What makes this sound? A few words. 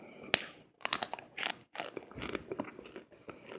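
cornstarch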